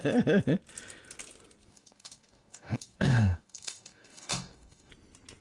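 A man's speech trails off, then faint crinkling, rustling and small clicks of hands handling things close to the microphone. A short falling voice sound comes about three seconds in, and a sharper crinkle or knock at about four and a half seconds.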